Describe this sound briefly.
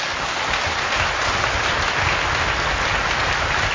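Concert-hall audience applauding.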